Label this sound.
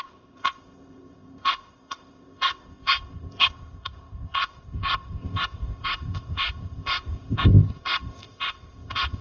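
metal detector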